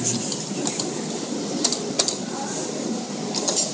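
Arcade room noise: a steady din of machines and faint voices, with a few sharp clicks about two seconds in and again near the end.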